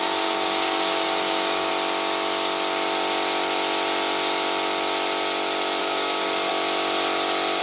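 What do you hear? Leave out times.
Paint spray machine running: a steady motor hum under a loud hiss of air and paint from the spray gun.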